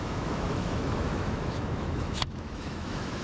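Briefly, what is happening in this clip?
Sea surf washing steadily below the pier, with wind buffeting the microphone.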